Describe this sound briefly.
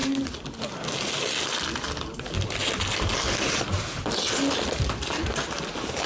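Printed gift-wrapping paper being torn and crumpled by hand as a present is unwrapped, in several separate rustling bursts.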